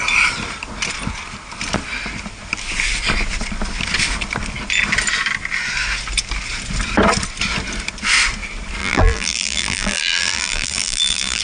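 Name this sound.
climbing gear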